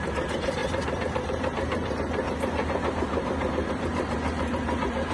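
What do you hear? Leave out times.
Heavy diesel earthmoving machinery running steadily under load.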